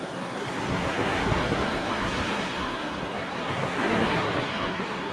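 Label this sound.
ocean waves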